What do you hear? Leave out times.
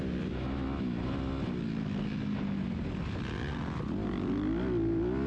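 Motocross bike's engine heard from on board at race pace, its pitch climbing and dropping again and again as the rider works the throttle and shifts through the gears, with rushing air and dirt noise underneath.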